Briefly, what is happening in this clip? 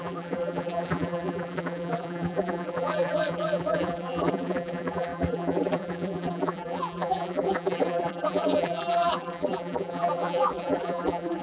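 Voices shouting and calling out across a youth football pitch during open play, some of them high-pitched, with scattered sharp knocks standing out as the loudest moments toward the later part.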